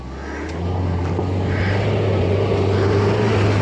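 UAZ Patriot off-road SUV's engine running at low revs as it crawls through mud, growing louder over the first second as it nears, then holding steady.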